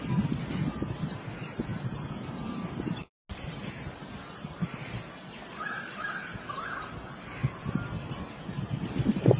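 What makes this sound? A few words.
rain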